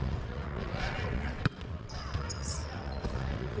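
A volleyball being hit once with a single sharp smack about one and a half seconds in, over the steady echoing noise of a gym full of players.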